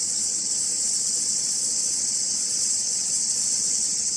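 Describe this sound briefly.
Insects singing in a dense chorus: a continuous, steady, high-pitched shrill that never breaks, with a faint low hum beneath.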